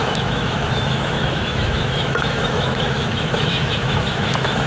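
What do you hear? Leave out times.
A long wooden stick stirring food in a metal cooking pot, with a few sharp knocks of the stick against the pot.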